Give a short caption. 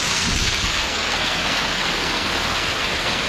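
Waterfall's falling water, a loud, steady rushing noise.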